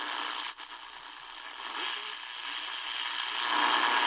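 Shortwave static hissing from the speaker of a Tecsun DR-920C portable radio as it is tuned slowly across the 49-metre band. The hiss drops suddenly about three-quarters of a second in, stays lower, then builds back up near the end.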